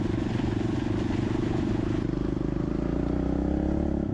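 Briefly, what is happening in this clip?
Dirt bike engine running while being ridden.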